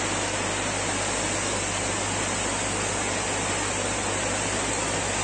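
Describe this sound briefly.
Steady rushing of moving water at the koi tanks, with a low steady hum underneath that does not change.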